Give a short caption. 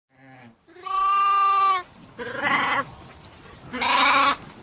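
Farm animals calling.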